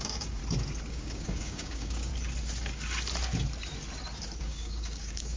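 Off-road 4x4's engine running low and steady, heard from inside the cab as it crawls over a rutted dirt track. Body rattles and clicks throughout, with heavy thuds over bumps about one second and three and a half seconds in, and brush scraping along the sides.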